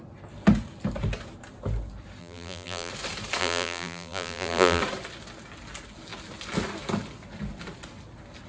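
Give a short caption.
Rustling and crunching of plants and soil being pulled out of garden pots.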